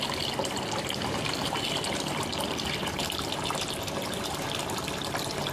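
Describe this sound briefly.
A small tabletop rock fountain running: a thin stream of water pours steadily from the top stone into its basin, a continuous splashing trickle.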